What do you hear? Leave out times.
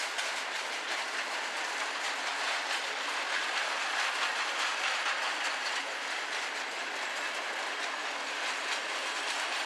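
Freight train of flat wagons loaded with concrete sleepers rolling past, the wheels running over the rails in a steady, even noise.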